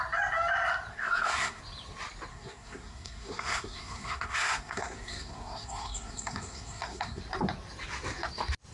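A rooster crows once near the start, the loudest sound here. After it come faint scattered clicks and knocks, and a short run of high-pitched chirps about five and a half seconds in.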